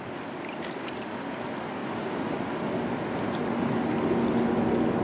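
Choppy river water lapping and splashing against shoreline rocks: a steady, even wash of water noise that grows a little louder toward the end.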